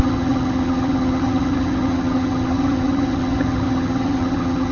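Steady electrical hum with a faint hiss, holding an even level with no change.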